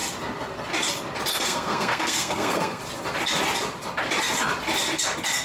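Ice cubes and a glass clinking and clattering as they are handled, in irregular clinks with a short ring.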